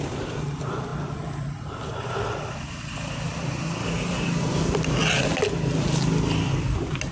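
Diana AR8 N-TEC break-barrel gas-ram air rifle being cocked and loaded: faint handling noise, then a sharp click about five and a half seconds in as the barrel is closed, and a lighter click a moment later. A steady low hum runs underneath.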